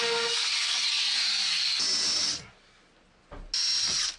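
Power drills working wood: a corded drill runs steadily, its pitch sinking as it slows, and cuts off about two and a half seconds in. After a short pause a cordless drill gives a brief burst near the end.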